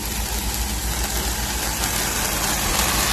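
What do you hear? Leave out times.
Tomato and onion sauce sizzling steadily in a frying pan.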